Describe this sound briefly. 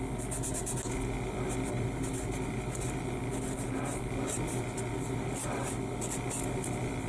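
Sanding stick rubbing a small plastic model wheel half in irregular short scratchy strokes, flattening its inside mating face.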